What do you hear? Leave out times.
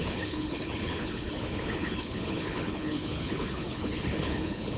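Empty coal cars of a freight train rolling steadily past a grade crossing: a continuous low rumble with the clickety-clack of steel wheels over the rail joints.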